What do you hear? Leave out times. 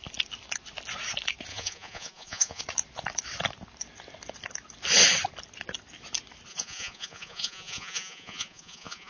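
Small dog eating wet chicken porridge from a bowl: a steady run of small wet smacking and licking clicks.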